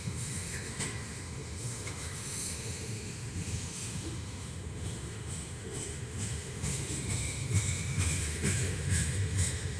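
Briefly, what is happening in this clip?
Freight train tank cars rolling past close by: a steady rumble of steel wheels on the rails with a high hiss, crossed by irregular clicks and clanks.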